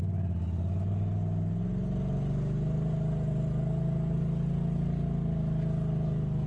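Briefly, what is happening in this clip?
Polaris RZR side-by-side engine heard from inside the cab, revving up and down in quick pulses as it crawls over rock, with a few clicks and rattles.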